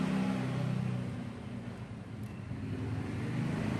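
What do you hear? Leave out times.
A motor engine running.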